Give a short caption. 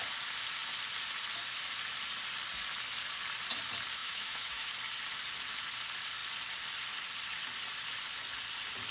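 Food sizzling steadily in hot olive oil: strips of zucchini and bell pepper sautéing in a frying pan.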